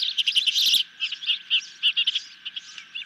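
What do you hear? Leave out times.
Ospreys calling at the nest: repeated runs of shrill, rapid chirps, some runs fast and even.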